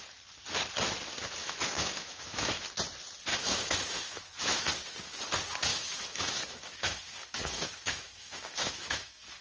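Sharp chops of a hand blade cutting through dry corn stalks, irregularly one or two a second, with rustling of dry stalks and leaves between them.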